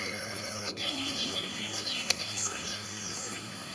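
Birds chirping: a quick string of short, high chirps between about one and three seconds in, over a steady low hum.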